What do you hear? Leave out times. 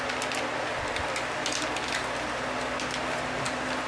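Stiff plastic memory-module packaging being pried and pulled open by hand: irregular sharp crackles and clicks, over a steady low hum.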